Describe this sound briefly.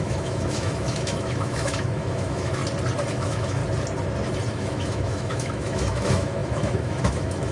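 Dishes being washed at a stainless steel kitchen sink: running tap water with pots, lids and utensils clinking now and then.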